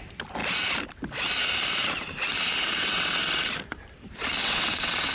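Ryobi power drill driving a paddle attachment as a kayak propeller: the motor runs in a few short start-stop bursts, pauses briefly, then runs steadily from about three-quarters of the way in.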